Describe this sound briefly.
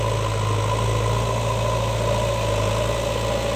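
JCB 3DX backhoe loader's diesel engine running steadily as the machine pushes soil with its front loader bucket.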